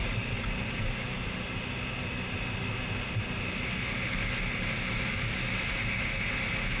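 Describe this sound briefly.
New Zealand-style jet boat running at speed: a steady engine drone over the rush of water along the hull.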